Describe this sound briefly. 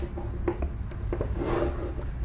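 Chalk scraping on a chalkboard as lines are drawn along a long wooden straightedge.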